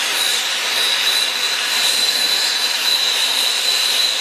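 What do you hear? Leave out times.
Handheld gas torch burning with a steady hiss and a high whistle, heating an aluminium frame corner to melt brazing rod into a crack.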